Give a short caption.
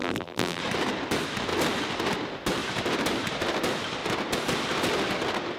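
A firework battery firing a rapid, dense string of shots and bursts, broken by a few short pauses.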